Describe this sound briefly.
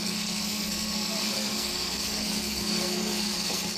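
Hydraulic spider concrete placing boom running with a steady low hum and a high hiss as the boom slews and unfolds.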